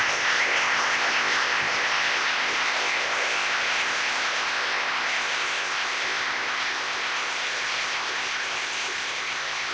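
Studio audience applauding steadily, starting suddenly as the contestant is welcomed and easing off near the end.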